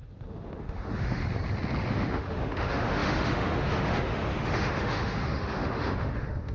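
Wind buffeting the microphone and tyres running over a dirt downhill mountain-bike trail at speed, with a brief lull of about a second near the start.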